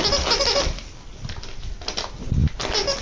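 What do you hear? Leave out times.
Christmas wrapping paper crinkling and tearing in bursts as dogs tug and nose at a wrapped present.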